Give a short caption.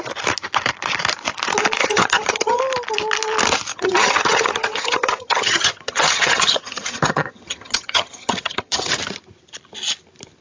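A toy box's packaging being torn open and crinkled by hand to free a My Little Pony figure.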